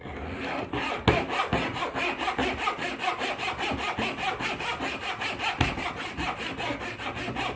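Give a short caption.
An Andis GTX trimmer blade is worked back and forth on a 1 Minute Blade Modifier, sharpening its teeth.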